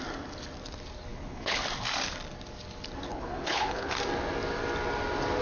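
Hand-twisted spice mill grinding a coarse seasoning blend, giving a few short crunching cracks, the first about one and a half seconds in and another near four seconds.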